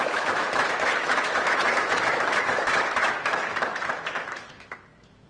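Audience clapping in applause at the end of a talk, dying away about four and a half seconds in.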